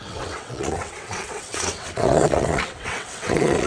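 Rottweiler growling in a few short, rough bursts, the loudest two about halfway through and near the end.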